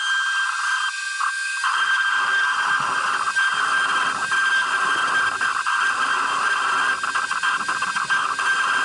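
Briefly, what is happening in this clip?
X-Carve CNC router spindle whining at a steady high pitch as a 60-degree V-bit carves red oak.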